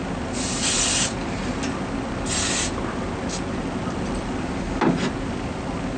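Aerosol deodorant can sprayed in two short hisses, the first a little longer than the second. A single sharp knock comes about five seconds in and is the loudest sound.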